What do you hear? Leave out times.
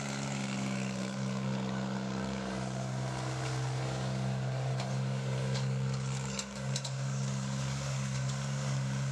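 Sonalika DI 22 compact diesel tractor engine running steadily under load as it pulls a 7×7 disc harrow through the soil, its pitch shifting slightly now and then.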